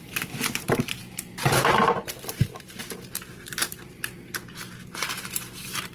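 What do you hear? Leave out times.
A kitchen knife cutting onions on a ceramic plate used as a cutting board: scattered sharp clicks and knocks as the blade strikes the plate.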